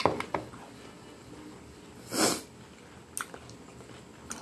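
Close-miked chewing of a mouthful of coxinha, with a few wet mouth clicks, and a short, louder breathy rush about halfway through.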